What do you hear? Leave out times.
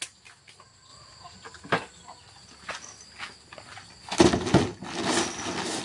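Scattered knocks, taps and rubbing from a cut plastic barrel being pressed and shifted on a welded metal frame and tools being set down on it.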